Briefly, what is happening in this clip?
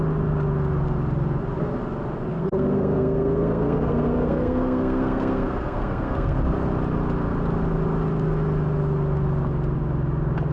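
A vehicle's engine being driven hard: the revs climb and fall again and again, with brief breaks where gears change, over a steady rush of road noise.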